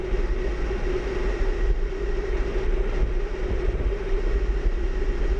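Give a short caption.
Steady, loud rushing wind noise with a heavy low rumble on the microphone and a constant hum underneath, unchanging throughout.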